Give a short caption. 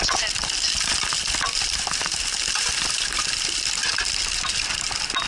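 Bike tyres rolling fast over a dirt trail covered in dry leaves: a steady crackling hiss scattered with many small clicks.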